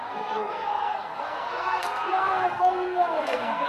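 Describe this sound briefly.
Men's voices at a football ground shouting and calling over one another, with no commentary.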